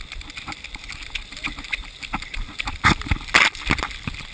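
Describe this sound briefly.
Water splashing and sloshing close against a GoPro camera, in irregular bursts.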